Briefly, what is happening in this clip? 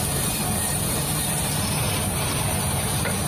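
Band saw running steadily while its blade cuts wooden spoon blanks, with a constant low motor hum.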